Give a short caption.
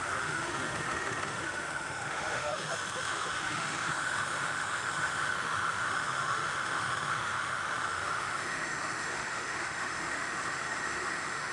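Mercedes GL 350 CDI's 3.0-litre V6 turbo-diesel running steadily at idle, just restarted after a fuel-filter change and air bleed.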